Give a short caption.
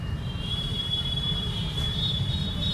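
Outdoor ambience.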